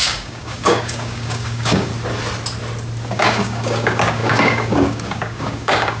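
Scattered knocks and clinks of things being handled on a workbench, over a steady low hum.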